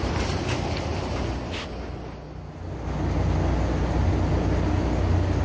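Steady low mechanical drone and rumble, dipping briefly near the middle and then returning louder, with a few light clicks in the first two seconds.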